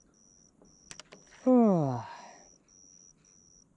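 Insect chirping, a steady high-pitched pulse repeating a couple of times a second. A few sharp clicks come just after a second in, then a man sighs, the sigh falling in pitch, loudest of all.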